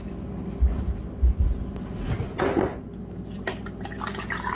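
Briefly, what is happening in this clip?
Liquid running into a cup while crockery is handled.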